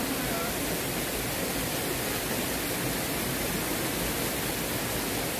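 Swollen mountain stream rushing over rocks: a steady, even rush of water.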